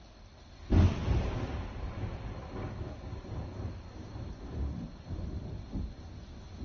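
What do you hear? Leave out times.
Steady rain falling.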